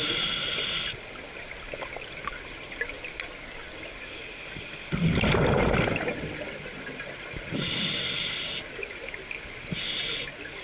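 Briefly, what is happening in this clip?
Scuba diver breathing through a regulator underwater.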